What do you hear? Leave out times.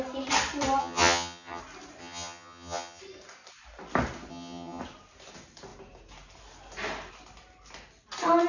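Children talking in snatches, with intermittent crinkling and rustling of plastic bags being squeezed and handled as squishy-toy stuffing.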